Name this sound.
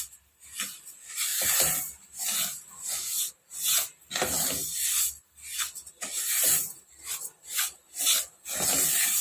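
spatula scraping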